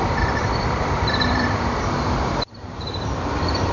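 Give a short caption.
Insects chirping in short, repeated high calls over a low, steady rumble.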